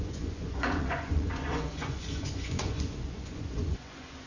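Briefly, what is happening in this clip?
Wood fire crackling inside a fireplace insert.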